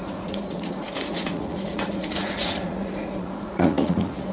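Metal bar clamps being loosened and taken off a wooden chair seat: light clicks and rubbing, then one sharp knock near the end as a clamp comes free. A steady low hum runs underneath.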